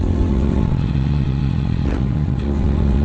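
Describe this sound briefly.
Yamaha WR155R's single-cylinder four-stroke engine running through a Norifumi Rocket 4 aftermarket exhaust while the bike is ridden.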